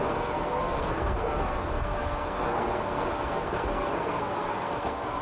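Running sound heard inside the passenger car of a JR 205-series electric train in motion: a steady rumble of wheels on the rails with a faint steady whine above it.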